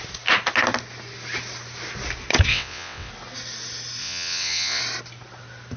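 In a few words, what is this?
marker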